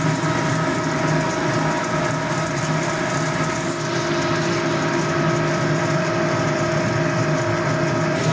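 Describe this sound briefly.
Ring-die pellet mill running steadily under load, pressing chestnut wood chips mixed with coffee grounds into pellets: a continuous mechanical drone with several steady tones.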